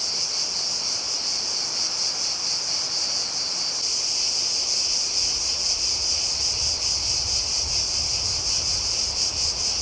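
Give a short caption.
Dense, steady chorus of insects chirring in a high, fast-pulsing drone.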